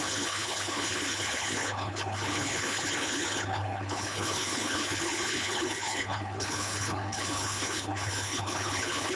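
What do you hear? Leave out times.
Wood lathe running with a turning chisel cutting a spinning spindle of pale wood. The cut makes a steady hiss that drops out in many short gaps as the tool comes off the wood, over the lathe motor's steady low hum.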